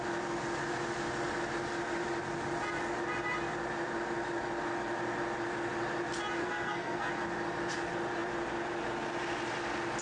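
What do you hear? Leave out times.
Lathe running.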